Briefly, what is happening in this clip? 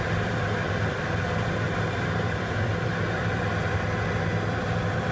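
Helicopter in flight: a loud, steady drone of rotor and engine, strongest in the low hum, with a few faint steady tones above it.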